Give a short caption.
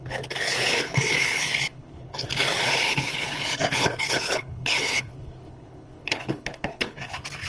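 Thick freezer frost being scraped off with a plastic scraper.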